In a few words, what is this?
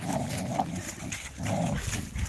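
dog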